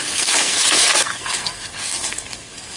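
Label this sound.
machete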